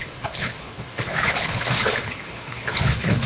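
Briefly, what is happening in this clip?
Hands scrubbing and squeezing wet paper against the ridged washboard of a plastic laundry tub: irregular wet scraping and squishing as the soaked paper is broken into papier-mâché pulp.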